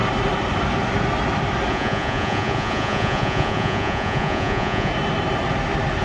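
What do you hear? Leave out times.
Airbus A330 jet engines running at taxi power.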